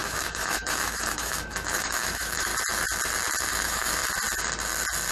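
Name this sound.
welder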